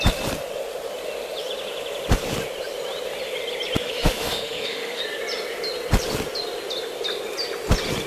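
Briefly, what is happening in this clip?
Small birds chirping over a steady hum.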